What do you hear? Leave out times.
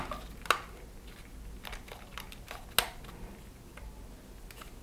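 Soft rubber grip being pressed and worked onto the plastic handle of a FlySky GT3C radio transmitter: quiet rubbing and handling noise with a few sharp plastic clicks and taps.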